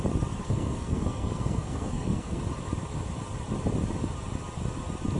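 Wind buffeting the microphone of a camera on a moving bicycle: a steady, gusting low rumble.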